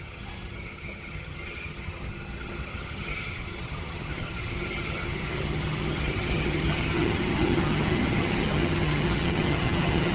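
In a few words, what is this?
subway train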